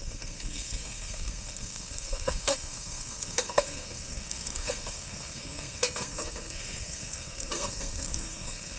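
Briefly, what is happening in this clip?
Food frying in hot oil in a pan: a steady sizzle, with about four sharp clicks of a utensil against the pan.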